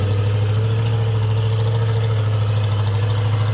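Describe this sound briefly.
Rock crawler buggy's engine running steadily under load as it climbs a steep rock slope, its pitch shifting a few times with the throttle.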